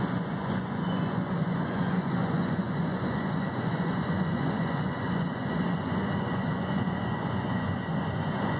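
Toronto Rocket subway train heard from inside the car as it pulls out of the station: a steady low rumble and hiss of the running train, with a faint steady high tone over it.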